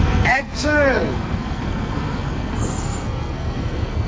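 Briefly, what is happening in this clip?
Fire engine's diesel engine running steadily with a low hum.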